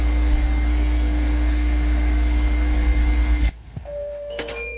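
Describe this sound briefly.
Equipment in the cab of an old Choshi Electric Railway railcar running.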